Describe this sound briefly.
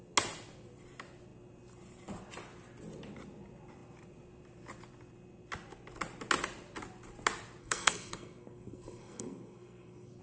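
Irregular sharp clicks and taps from the ASUS X420F laptop's metal bottom case being gripped, shifted and knocked on the work surface.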